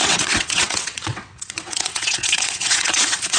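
Plastic wrapper of a Panini Prizm basketball cello pack crinkling as it is torn open by hand, in two spells of rapid crackling with a short lull about halfway.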